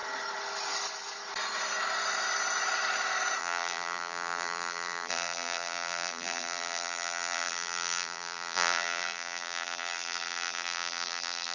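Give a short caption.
Band saw running and cutting a curved line through a pine board: a steady motor hum under the rasp of the blade in the wood.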